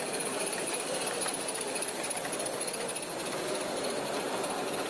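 Live-steam model locomotive hissing steadily, a continuous rushing hiss with a constant high edge and a few faint clicks.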